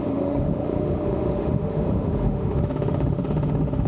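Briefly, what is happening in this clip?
Motorcycle engine running under way, with wind noise over the microphone.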